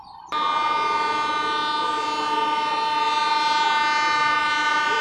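Indian Railways EMU local train sounding its horn: one long, steady blast that cuts in abruptly about half a second in and holds without a break.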